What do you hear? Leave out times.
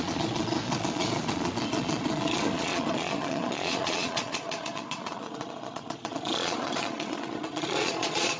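Yamaha RS100's single-cylinder two-stroke engine running after its overhaul, with a fast, crackly exhaust beat.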